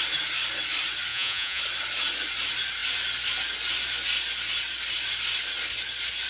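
Wet whetstone being rubbed back and forth on a flattening plate, a continuous high scraping hiss. This is lapping a new stone's surface flat.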